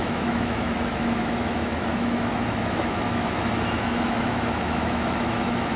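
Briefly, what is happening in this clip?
Steady low drone of diesel railcars idling in a station, with a constant hum.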